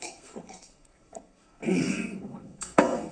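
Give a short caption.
A man gulping water from a glass mug.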